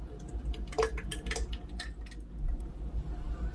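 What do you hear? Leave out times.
Scattered light clicks and knocks of kitchen utensils and containers being handled.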